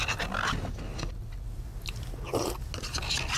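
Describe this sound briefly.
A spoon scraping and clicking against the inside of a paper bowl, with chewing and mouth sounds between scoops.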